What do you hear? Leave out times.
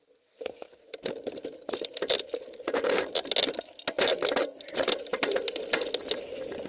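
Mountain bike riding over a rocky dirt trail, heard from a camera mounted on the bike or rider: tyres running on gravel and the bike and camera rattling with many small knocks over the rocks.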